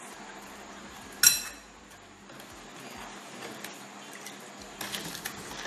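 A metal spoon clinks sharply once against a bowl about one and a half seconds in. Near the end a drink is stirred with a metal spoon and ladle, with small knocks of metal against the bowl and a light swishing of liquid.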